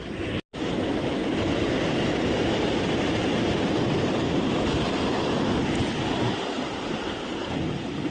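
Sea waves washing with wind on the microphone: a steady rushing noise that swells in the middle and eases toward the end, broken by a brief total dropout about half a second in.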